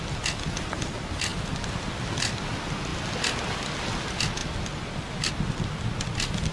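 Wood fire crackling in a fireplace over a steady low hiss, with a sharp tick about once a second and lighter irregular crackles between.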